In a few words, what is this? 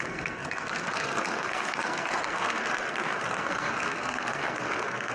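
applause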